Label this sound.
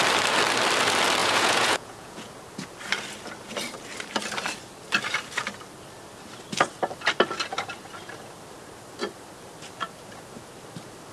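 rain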